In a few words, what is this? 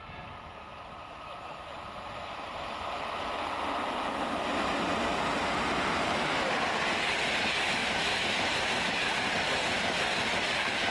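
train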